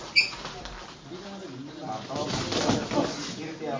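Voices talking in the gym during sparring, with one short, sharp, high-pitched blip about half a second in that is the loudest sound.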